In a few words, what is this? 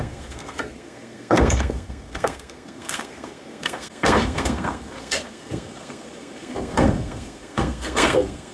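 knocking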